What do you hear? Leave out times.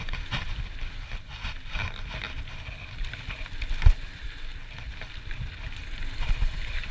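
Trek Slash full-suspension mountain bike rolling fast down a gravel trail: tyres rumbling over the gravel, with the bike clattering and knocking over bumps and wind on the microphone.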